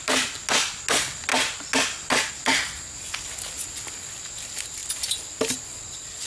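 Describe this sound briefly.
Wood being chopped with a blade.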